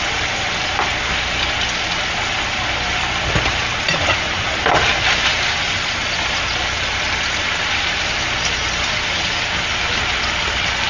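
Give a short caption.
Oil sizzling steadily on a griddle as filled tortillas fry in it, with a few short clicks and knocks of a fork and spatula against the pan.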